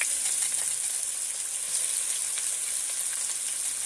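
Sliced onions sizzling in hot oil in a karahi, just after being added: a steady hiss with a few faint pops.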